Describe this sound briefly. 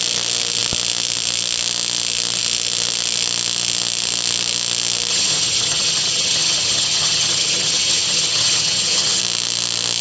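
AC TIG welding arc on 3 mm aluminium sheet.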